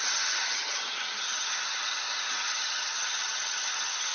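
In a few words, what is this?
hair dryer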